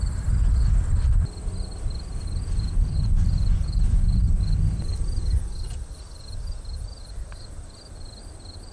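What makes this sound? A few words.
wind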